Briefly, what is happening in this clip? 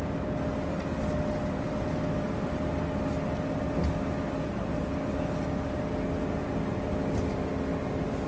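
Volvo Citybus double-decker heard from inside the passenger saloon while under way.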